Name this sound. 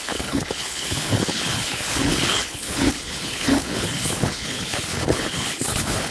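snow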